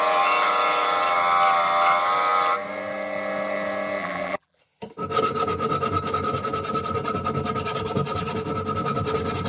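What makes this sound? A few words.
hand file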